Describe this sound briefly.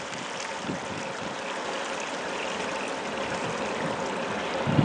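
Floodwater of the swollen Wollondilly River flowing in a steady rush.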